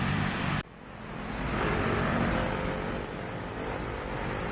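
Road traffic on a wet road: steady tyre and engine noise that cuts off suddenly about half a second in, then a car passes, its sound swelling and fading away.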